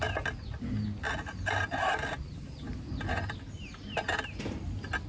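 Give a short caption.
Scattered clicks and knocks from hands working aloe vera pieces in a bowl of water and setting a cut banana flower into it.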